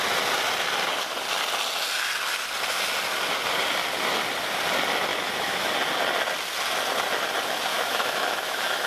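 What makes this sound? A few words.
hose water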